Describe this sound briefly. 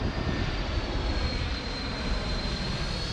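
Boeing 747's four jet engines on low final approach.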